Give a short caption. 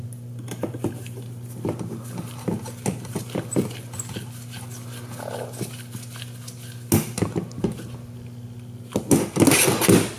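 Small metal clicks, taps and handling rustles of M3 screws being driven by hand through a knurled aluminium standoff on a drone frame.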